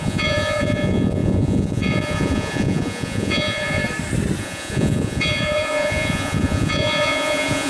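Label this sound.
steam locomotive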